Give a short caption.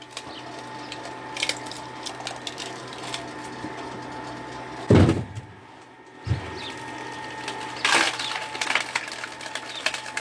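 Electric screw (cone) log splitter running with a steady hum as its threaded cone bores into pine rounds, with crackling and several loud cracks as the logs split apart.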